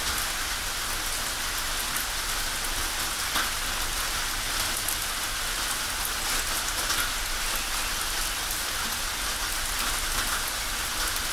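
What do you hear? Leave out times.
Steady rain falling on a tin roof: a dense, even patter of drops on the metal, with many single drop ticks standing out.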